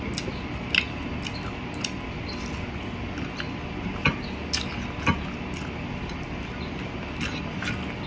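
A person chewing and eating a meal of fried adobo, with a few short, sharp clicks and taps, about a half, four and five seconds in.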